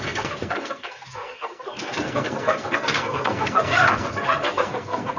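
A flock of Sonali chickens clucking and calling, stirred up by someone moving quickly among them in the pen.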